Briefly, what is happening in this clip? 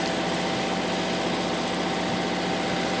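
Steady mechanical hum with a constant pitch, like an engine idling, unchanging throughout.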